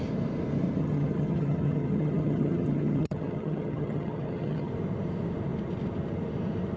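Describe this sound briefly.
Steady low rumble of engine and road noise heard from inside a moving car's cabin in city traffic.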